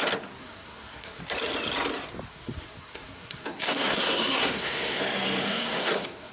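Cordless drill boring into a metal gas-grill burner tube in three bursts, the last and longest running about two seconds before it stops suddenly.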